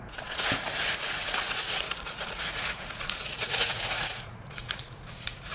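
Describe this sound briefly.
Paper washi tape being peeled and unrolled from its roll, a dense irregular crackle of small ticks.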